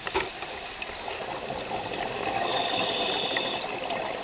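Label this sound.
scuba bubbles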